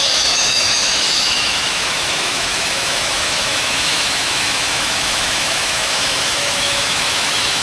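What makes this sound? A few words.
birds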